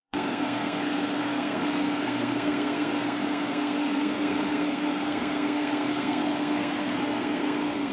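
Heavy diesel engine running steadily, a constant hum over an even hiss, cutting in abruptly after half a second of dead silence and easing off with a slight drop in pitch near the end.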